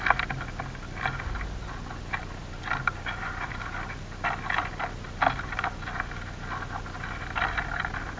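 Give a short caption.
Eurasian siskins and bullfinches pecking at and shuffling black sunflower seeds in a wooden feeder tray close to the microphone: a faint, irregular run of small clicks and rattles.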